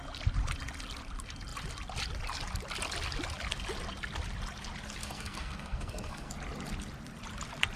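Small waves lapping and splashing against a rocky shore and wooden dock, with many little irregular splashes over a steady low wind rumble on the microphone.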